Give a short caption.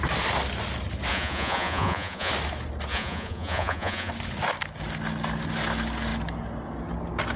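Rummaging through a dumpster: black plastic trash bags crinkling and rustling, with many sharp knocks and clunks as boxes and debris are shifted.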